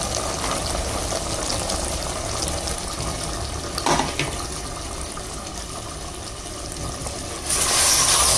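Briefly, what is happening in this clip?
Curry simmering in a clay pot.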